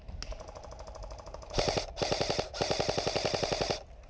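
Airsoft rifle firing full-auto in rapid bursts of about twenty shots a second: a fainter stretch of fire, then three loud bursts, the last and longest stopping near the end.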